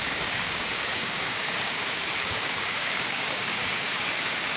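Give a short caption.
Steady rushing noise, like running water, with no distinct events and brightest in the treble.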